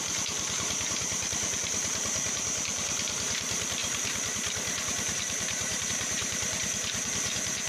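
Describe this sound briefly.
Large sawmill band saw running steadily while ripping a log lengthwise: a fast, even machine rhythm under a steady high-pitched whine.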